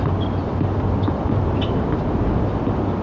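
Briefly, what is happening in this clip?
Basketball bouncing on an outdoor hard court.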